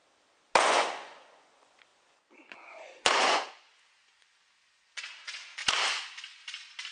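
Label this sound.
pistol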